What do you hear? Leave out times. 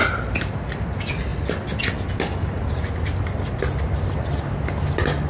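Sharp pops of a plastic pickleball struck by paddles, about half a dozen spread through.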